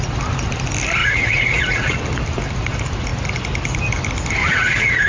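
A small bird chirping twice, about half a second in and again near the end, over faint rapid ticking from a spinning reel being wound in as a bullhead is landed.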